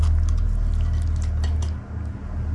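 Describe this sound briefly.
A serving utensil cutting through the crisp shortcrust pastry of a chicken and bacon pie and scooping out the soft creamy filling onto a plate.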